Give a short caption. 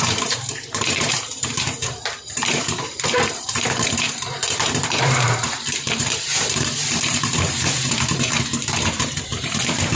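Popcorn kernels popping in a covered steel pot with a glass lid: a dense, continuous run of sharp pops.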